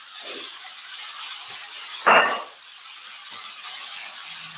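Shrimp, bell peppers and onions sizzling steadily in a hot stainless skillet, with a single clink of dishware about halfway through.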